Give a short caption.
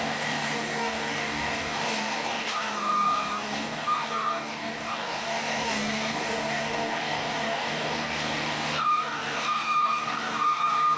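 Bobcat S70 skid-steer loader's small diesel engine running steadily as the machine drives over dirt.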